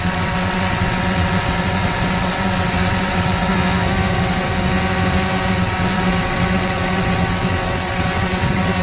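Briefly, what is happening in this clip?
Quanum Nova quadcopter's electric motors and propellers, heard close up from a camera on the drone itself: a steady buzzing hum of several stacked tones with a hiss of air, holding nearly even as it flies low over the grass.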